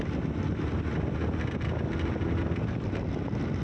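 Wind rushing over an unshielded microphone on a moving TVS Apache RTR 160 motorcycle, its single-cylinder engine running steadily underneath.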